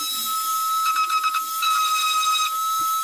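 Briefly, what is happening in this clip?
A handheld power tool's motor whining at a steady high pitch, sagging in quick repeated dips as it bites into foam.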